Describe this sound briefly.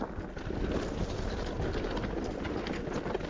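Wind buffeting the microphone of a camera on a mountain bike riding downhill, with the tyres rumbling over rough trail and frequent small knocks and rattles from the bike.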